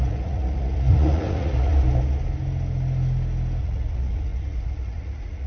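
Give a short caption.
BMW Z4 G29's 2.0-litre four-cylinder idling and being revved through an exhaust fitted with a Guerrilla Bypass cut-out valve and a mid-muffler delete.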